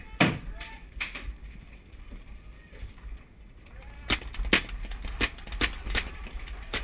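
Paintball markers firing: about ten sharp pops at irregular intervals, a few near the start and a quicker cluster in the second half.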